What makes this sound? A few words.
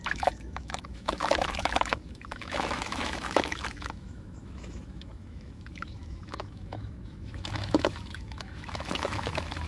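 water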